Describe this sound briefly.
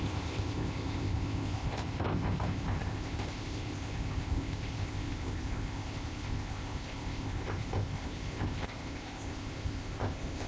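Steady running drone of bakery machinery, with a few faint knocks now and then.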